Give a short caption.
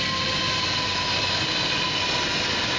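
Freight train headed by diesel locomotives approaching, its rumble slowly growing louder.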